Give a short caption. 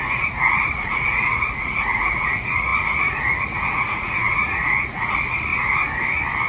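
A dense, unbroken chorus of many frogs calling at once, their calls massed at two pitches, one higher and one lower: a spring frog chorus.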